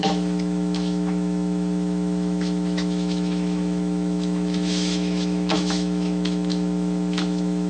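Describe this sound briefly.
Steady electrical mains hum under faint handling of construction paper and a glue stick being rubbed on it: a scatter of light taps and a couple of soft paper rustles.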